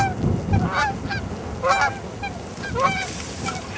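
Geese honking: a string of short, sharp honks at irregular intervals, several a second at times.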